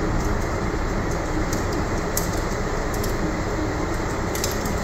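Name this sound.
wood fire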